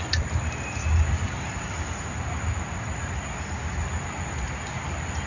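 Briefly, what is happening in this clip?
Steady high-pitched buzz of insects, crickets or cicadas, in a mangrove swamp, over a low rumble with a few faint clicks.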